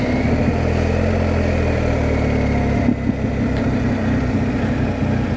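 BMW R1250GS Adventure's boxer-twin engine running as the motorcycle slows into a hairpin bend, with a steady hiss of wind and road noise over it. The engine note changes about two and a half seconds in.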